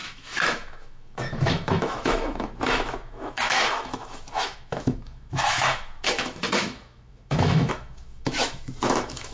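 A cardboard box of trading cards being handled and opened on a table: irregular scrapes, taps and knocks as it is turned, slid open and set down, with one heavier thunk near the end.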